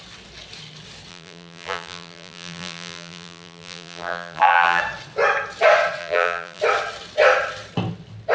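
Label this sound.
dog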